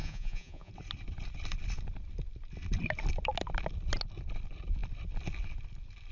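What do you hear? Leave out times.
Muffled underwater sound of water gurgling and sloshing around a diver, with irregular sharp knocks as a gloved hand works into a rock crevice after a lobster.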